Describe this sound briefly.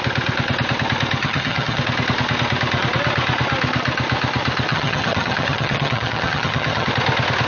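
Two-wheel hand tractor's single-cylinder diesel engine running with a fast, even chugging while it drags its cage wheels through paddy mud.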